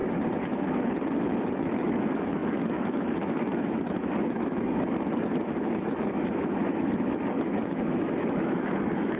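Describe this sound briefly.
Loud, steady road noise inside a car cruising at about 90 km/h: engine, tyres and wind blending into one even noise.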